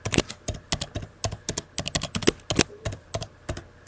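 Computer keyboard typing: a run of quick key clicks, about five a second, with a few louder keystrokes in the middle.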